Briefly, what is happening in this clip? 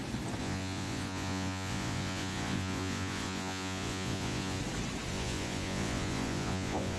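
Steady rush of muddy runoff water pouring down a rock face and across the road.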